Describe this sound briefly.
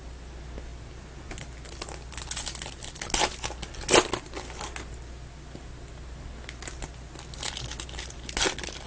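Foil wrappers of 2021 Panini Contenders football card packs crinkling and tearing as they are ripped open by hand, in irregular bursts of crackle.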